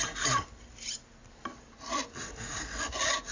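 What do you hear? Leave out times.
Flat hand file rasping back and forth across the steel side plate of a Browning 1919 receiver, dressing the rivet heads flush after grinding. A long run of quick rasping strokes, broken by a few short pauses.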